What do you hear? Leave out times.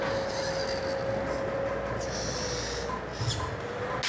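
Hobby servo motors of a small Arduino-driven robotic arm whirring faintly as the arm moves, in short on-off spells.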